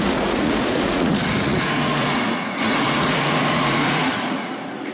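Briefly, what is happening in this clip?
Xinda GSQ-250B automatic hand dryer running loudly with a steady motor hum and air rush. It briefly cuts out and restarts a few times as the hands move beneath it.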